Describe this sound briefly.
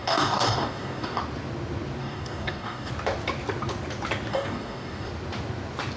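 Small glass jar and its lid handled on a countertop.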